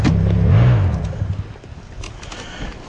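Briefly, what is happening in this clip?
Off-road dirt bike engine heard from on board, revving up and down under changing throttle while riding a rough trail.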